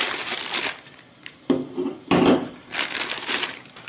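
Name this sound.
plastic bag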